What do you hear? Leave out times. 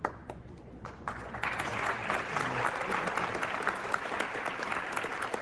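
Audience applauding.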